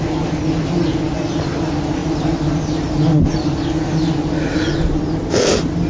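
Steady buzzing hum of a dense swarm of honey bees massed on a wild honeycomb. A sharp thump about halfway through and a short rustling burst near the end.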